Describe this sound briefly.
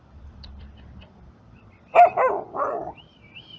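Mongrel yard dogs barking.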